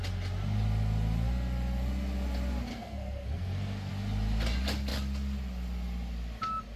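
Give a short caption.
The diesel engine of a heavy earthmoving machine revving up and down under load as it works to free a stuck machine.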